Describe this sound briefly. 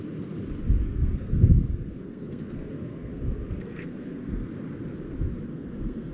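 Wind buffeting the microphone in gusts, a low rumble that swells and eases.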